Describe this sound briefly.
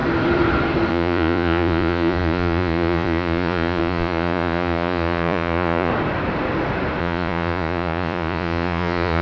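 Jet engines of an Airbus A320-family airliner taxiing, a steady whine with a low hum.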